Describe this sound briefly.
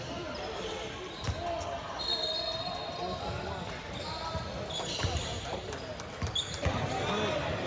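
Gym hubbub of overlapping voices from spectators and players in a large echoing hall, with a few sharp basketball bounces on the hardwood court.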